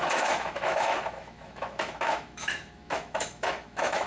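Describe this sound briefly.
Ice cubes scooped from an ice bin and dropped into a metal cocktail shaker tin.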